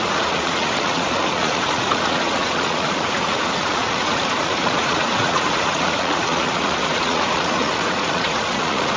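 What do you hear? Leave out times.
Shallow mountain stream rushing and splashing over boulders and stones in a steady, even flow.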